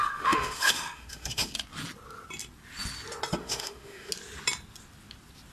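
Kitchen tongs clicking and scraping against an air fryer's perforated basket as chicken fingers are lifted out: a string of light clinks and taps that dies away about four and a half seconds in.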